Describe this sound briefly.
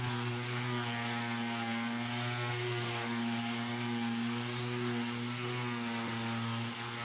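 Random orbital sander running steadily against a fiberglass boat hull, a strong even hum with a rough scrubbing edge.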